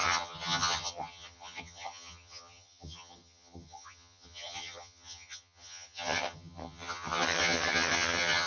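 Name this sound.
water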